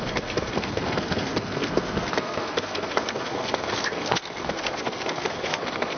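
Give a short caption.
Amanco horizontal open-crank stationary engine with low-tension ignition (igniter, no spark plug) running, a steady run of rapid mechanical ticks and clicks from the engine and its valve and igniter gear.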